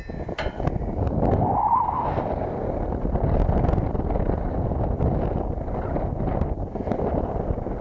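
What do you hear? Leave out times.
Wind buffeting the microphone of a head-mounted camera high on a radio tower: a loud, continuous low rumble that swells and eases.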